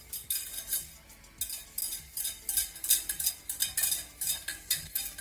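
Wire balloon whisk beating flour into melted butter in a stainless steel saucepan to make a roux: the wires scrape and tick against the pan in a steady rhythm, about two or three strokes a second.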